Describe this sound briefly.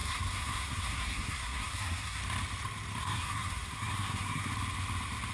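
Motorcycle engine and road noise while riding at a steady speed, heard from the moving bike itself, a continuous low rumble that rises and falls only slightly.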